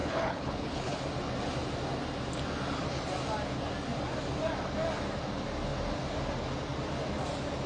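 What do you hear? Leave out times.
A fire engine's engine running steadily with a low hum, and faint voices now and then.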